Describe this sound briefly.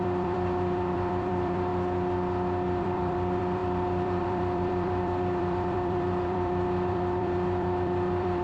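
1953 Detroit Diesel 3-71 two-stroke three-cylinder diesel power unit running at a steady, unchanging speed.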